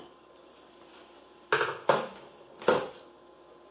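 Hard plastic knocking on a wooden tabletop as a drone's remote controller is set down and handled: a faint click, then three sharp knocks within about a second.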